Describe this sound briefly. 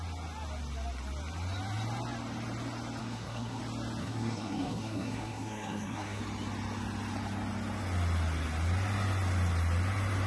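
Diesel engines of pick-and-carry cranes running under load as they hoist a heavy machine.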